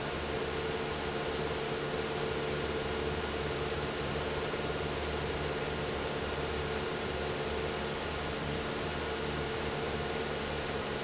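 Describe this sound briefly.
Cessna 172 Skyhawk's engine and propeller heard inside the cabin at climb power after takeoff.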